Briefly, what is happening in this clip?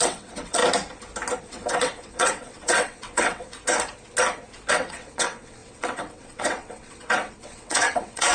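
Wrench turning a nut down a threaded rod.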